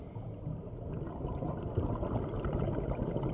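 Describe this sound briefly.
Muffled underwater noise from a scuba diver's regulator.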